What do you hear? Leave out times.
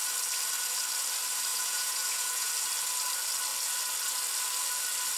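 1968 Kenmore top-loading washer filling for a warm wash: water sprays into the tub with a steady rush and a few steady whining tones over it, with no agitation yet.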